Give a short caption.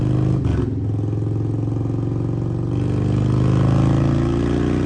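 2023 Harley-Davidson CVO Road Glide's Milwaukee-Eight 121 V-twin running hard on a chassis dyno through a short stainless Sawicki Speed exhaust.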